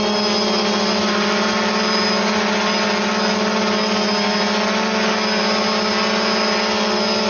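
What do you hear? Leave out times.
DJI Phantom quadcopter's motors and propellers humming steadily in flight, one unchanging pitch with its overtones.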